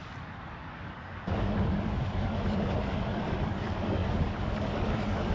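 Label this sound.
boat motor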